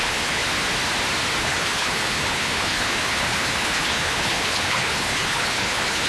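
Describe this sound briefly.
Launcher E-1 3D-printed, regeneratively cooled rocket engine firing steadily on a test stand: a loud, even, hissing rush that does not change in level.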